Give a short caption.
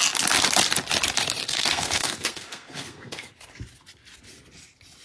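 A foil-wrapped 2021 Bowman Draft jumbo trading-card pack being torn open.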